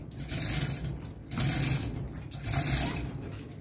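Manual chain hoist worked by its hand chain while carrying a Toyota 4K engine: the chain rattles through the hoist in repeated strokes, about one a second.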